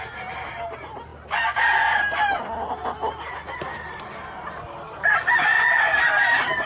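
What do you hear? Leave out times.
Game roosters crowing again and again, several loud crows overlapping, with clucking and shorter calls between the crows.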